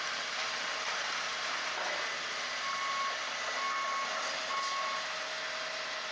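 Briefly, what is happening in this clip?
John Deere 250G excavator's diesel engine running under load while its bucket crunches through the wood framing and metal siding of a building.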